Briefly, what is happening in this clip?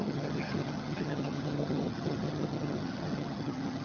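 Diesel engine of a Hidromek backhoe loader running steadily, its note rising and falling a little as the backhoe arm digs.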